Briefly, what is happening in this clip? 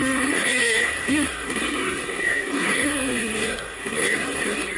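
Dirt bike engine revving up and down over and over as it is ridden along a rough trail, with a few short knocks along the way.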